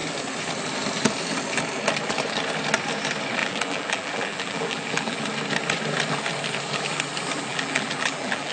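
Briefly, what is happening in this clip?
OO-gauge model train (Bachmann SECR C class locomotive hauling coaches) running on model track: a steady motor whir with rapid clicking of wheels over rail joints and points.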